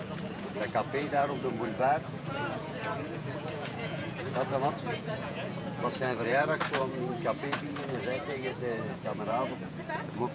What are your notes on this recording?
A tree was planted 12 years ago to honor the homeless who died on the streets. Guitar player, conversations. Un arbre a été planté il y a 12 ans pour rendre hommage aux morts de la rue. Chaque année la liste de tous ceux qui sont morts dans la rue est lue ici. Tech Note : Olympus LS5 internal microphones.